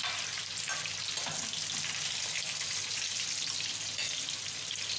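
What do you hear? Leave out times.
Salmon pieces sizzling steadily in hot oil in a frying pan, with a few scrapes and taps of a spatula against the pan as the pieces are turned.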